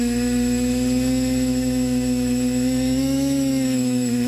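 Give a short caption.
Multirotor drone's electric motors and propellers humming steadily, heard from the onboard camera.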